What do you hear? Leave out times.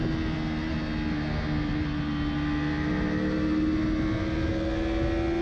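Yamaha R3's parallel-twin engine heard from on board, running steadily at speed with its pitch drifting slightly down and back up through the bends, over steady wind rush.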